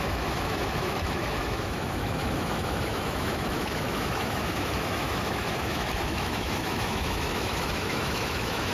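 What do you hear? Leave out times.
River water rushing over shallow rocky rapids, a steady rush with no distinct events.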